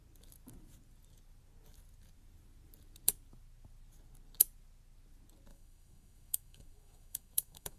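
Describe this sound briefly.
Single-pin picking of a brass lock cylinder: a steel hook pick and tension wrench in the keyway make irregular, sharp little metallic clicks as the pick lifts and sets the pins, a few of them noticeably louder.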